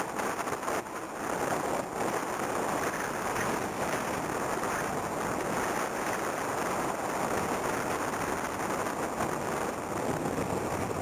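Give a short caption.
Strong wind howling across the microphone.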